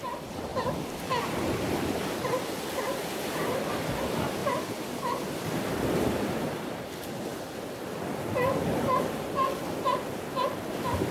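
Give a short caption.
Surf breaking and washing up on the shore in a steady rushing wash that swells and ebbs.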